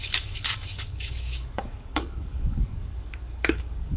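Hand salt grinder being twisted over a fish: a quick run of crisp, gritty grinding strokes, then a couple of single clicks near the end.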